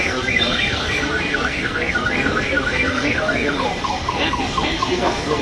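Car alarm sounding: a fast up-and-down warble, about three sweeps a second, switching about three and a half seconds in to a different pattern of quick repeated chirps.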